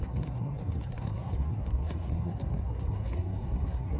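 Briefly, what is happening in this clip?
Steady low rumble of wind buffeting the microphone, over irregular crinkling of a paper burger wrapper and the small crackles and clicks of eating.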